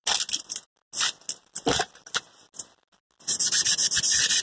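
Hand-rubbing the soleplate of a Philips steam iron with fine sandpaper to scour off burnt-on grime. A few scattered scrapes and a single knock about one and a half seconds in, then, past the middle, fast even rubbing at about six strokes a second.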